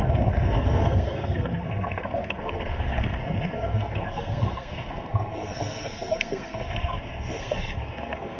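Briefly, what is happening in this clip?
Scuba divers breathing through regulators underwater.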